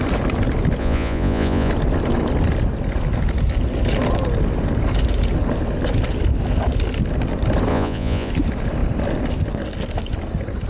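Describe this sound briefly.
Wind buffeting the microphone of a camera carried on a mountain bike riding down a singletrack, over continuous tyre noise on the dirt trail. Many short knocks and rattles from the bike jolting over the ground sound throughout.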